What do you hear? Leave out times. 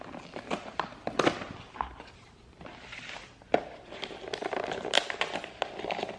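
Cardboard takeout boxes being opened and handled.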